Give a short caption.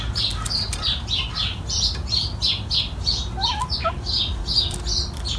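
Backyard hens clucking while pecking at a hanging head of broccoli, with sharp pecking taps now and then.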